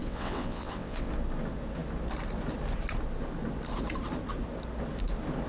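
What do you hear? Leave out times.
Crisp paper-craft handling sounds: irregular crackling scratches and sharp ticks as a glue tape runner is pressed and drawn along a paper journal page, over a faint steady hiss of rain.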